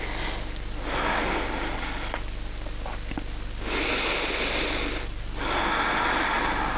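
A woman breathing slowly and deeply as she recovers her breath after exertion: a faint breath about a second in, then two longer, louder breaths in the second half.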